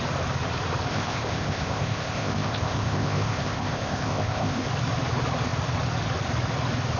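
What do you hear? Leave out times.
Steady rush of flowing water from a small river.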